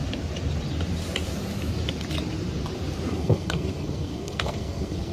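A few faint, sharp clicks and taps of plastic toys being handled, the loudest about three seconds in, over a low steady room hum.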